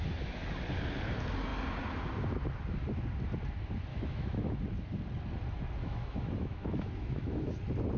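Wind buffeting a bike-mounted action camera's microphone while riding a road bicycle downhill, a loud, gusty low rumble. A brighter rushing hiss fades away about two or two and a half seconds in.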